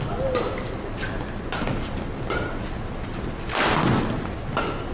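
Badminton rackets striking the shuttlecock in a fast doubles rally: a run of sharp hits about half a second to a second apart, the loudest a little under four seconds in.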